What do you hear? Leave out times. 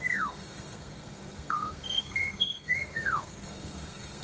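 White-bellied caique whistling a repeated phrase of short chirped notes and falling slurred whistles.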